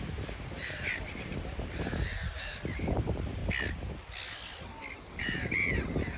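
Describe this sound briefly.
Silver gulls calling over and over, many short cries one after another, over a low rumbling background.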